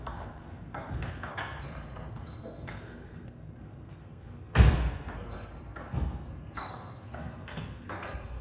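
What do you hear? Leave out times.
Table tennis ball clicking off the paddles and the table in quick rallies.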